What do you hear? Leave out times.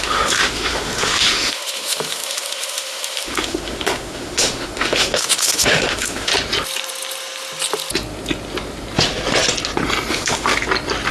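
Close-up eating of crispy fried chicken: irregular crunches as the breaded skin is bitten, with chewing in between.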